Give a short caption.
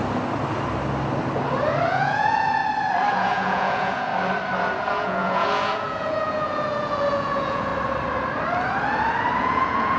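Tiller ladder fire truck's engine and road noise as it passes and pulls away.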